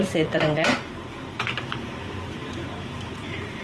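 A woman's voice for about the first second, then a few light clicks about one and a half seconds in, over a faint steady background.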